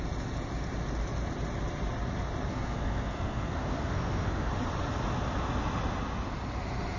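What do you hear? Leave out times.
Claas Trion 650 combine harvester running while cutting a cereal crop.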